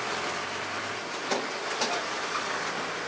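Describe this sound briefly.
Tourist mini road train on the move, heard from its open carriage.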